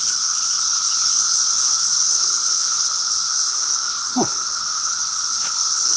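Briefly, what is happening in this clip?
Steady chorus of summer insects, a high-pitched buzzing in two bands.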